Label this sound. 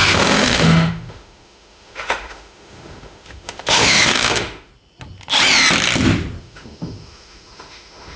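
cordless drill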